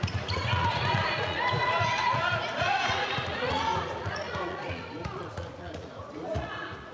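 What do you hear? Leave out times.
Handball bouncing on a sports hall floor amid high-pitched shouts and calls from players and spectators.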